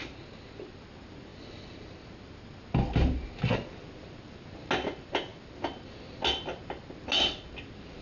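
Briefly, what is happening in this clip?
Metal hand tools clinking and knocking at the flywheel nut of a small Tecumseh engine as a socket and wrench are fitted and handled.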